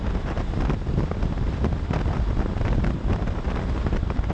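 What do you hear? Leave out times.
Wind buffeting the microphone at freeway speed on a 2016 Honda CB500X, a steady rush with the motorcycle's parallel-twin engine and tyre noise running underneath.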